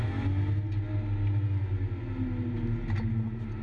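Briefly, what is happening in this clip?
BMW E36 engine heard from inside the cabin, revving up and down through the gears at racing pace, its pitch rising and falling again and again over a constant low drone.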